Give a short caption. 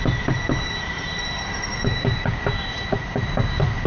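Quick clusters of light knocks on a car's side window glass, heard from inside the car over a low traffic rumble.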